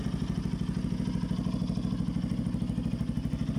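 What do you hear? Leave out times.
Bajaj Pulsar RS200 single-cylinder four-stroke engine idling steadily through an aftermarket Akrapovic slip-on muffler.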